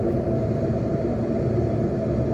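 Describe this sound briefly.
Kitchen knife carving lengthwise grooves into a peeled carrot on a wooden chopping block: light scrapes and scattered clicks.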